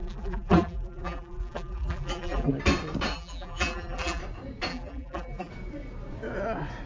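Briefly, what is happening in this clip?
Knocks and light clattering of small objects being handled.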